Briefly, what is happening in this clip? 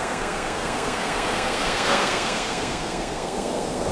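Ocean surf breaking and washing up a sand beach in a continuous, swelling rush.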